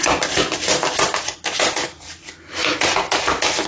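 Oracle cards being shuffled by hand: a quick run of crisp card clicks and slaps. It pauses for about a second near the middle, then picks up again.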